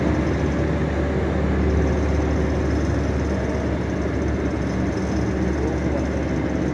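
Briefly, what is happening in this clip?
A machine running steadily.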